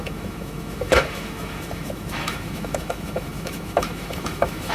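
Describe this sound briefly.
Hand screwdriver driving screws into a black plastic fairing part, with light clicks and ticks from the screwdriver and the handled plastic.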